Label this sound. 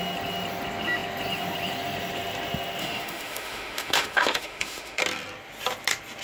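3D printer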